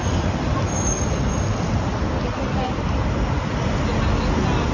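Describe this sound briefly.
Steady low rumble of a bicycle ride along brick paving beside a busy road: wind on the microphone, tyre noise and road traffic passing.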